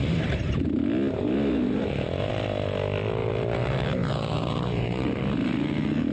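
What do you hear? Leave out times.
Yamaha Warrior 350 ATV's single-cylinder four-stroke engine, heard close from the quad itself, racing at full throttle.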